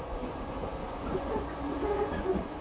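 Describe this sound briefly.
Interior running noise of a Tobu Ryomo limited express electric train: a steady low rumble from the running gear. Short steady tones come and go over it, with a few faint clicks.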